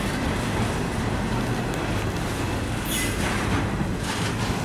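Intermodal freight train's container well cars rolling past: a steady rumble of steel wheels on rail, with a brief high-pitched wheel squeal about three seconds in.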